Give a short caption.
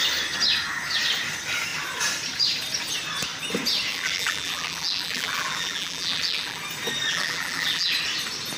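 Several birds chirping and calling, many short high chirps scattered throughout over faint background noise.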